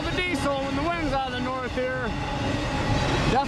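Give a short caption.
Union Pacific freight locomotive's multi-chime horn sounding two long blasts.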